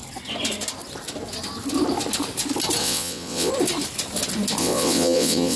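Domestic fancy pigeons cooing. Several overlapping calls build up over the second half and grow louder.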